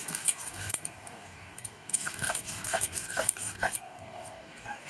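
Mustard seeds, poppy seeds and green chillies being ground on a flat stone slab with a stone roller: gritty scraping strokes of stone on stone, in two spells with a short lull between. A brief high whine is heard about three-quarters of the way in.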